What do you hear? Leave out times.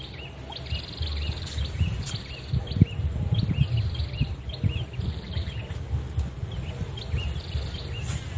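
Wind buffeting the microphone with a low rumble.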